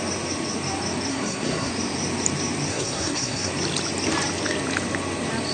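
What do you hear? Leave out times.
Water sloshing and trickling as a hand stirs a tub of catfish fry, with small splashy clicks.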